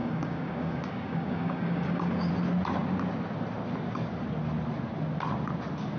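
Tennis balls being struck by rackets and bouncing on a clay court during a rally: sharp pops about once every second or so, two of them louder than the rest.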